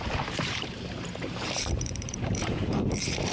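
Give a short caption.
Waves slapping against a fishing boat's hull in choppy water, with wind.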